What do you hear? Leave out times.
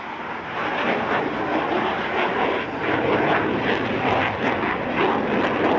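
Jet noise from an F-16 fighter's single afterburning turbofan engine as the jet flies its display overhead: a dense, continuous rumble that swells and eases as the aircraft manoeuvres.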